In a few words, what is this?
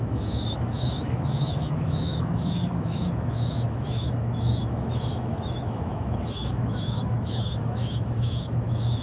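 insect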